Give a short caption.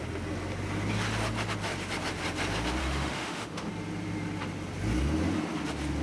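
A Jeep Wrangler's engine revs up and drops back again and again as the Jeep crawls over a boulder, its revs rising and falling several times.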